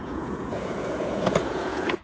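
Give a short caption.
Skateboard wheels rolling over rough asphalt with a steady grinding rumble. Sharp clacks of the board's tail popping, the board hitting the ground and the wheels landing come again and again, about a dozen through the stretch.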